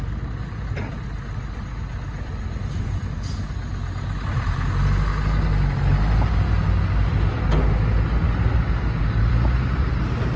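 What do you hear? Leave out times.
Hoa Mai light dump truck's diesel engine running while it tips a load of soil.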